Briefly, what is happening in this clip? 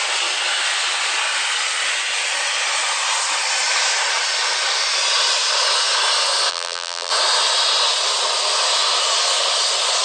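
Cutting torch hissing steadily as it burns through a thick steel H-beam, throwing off sparks and molten slag.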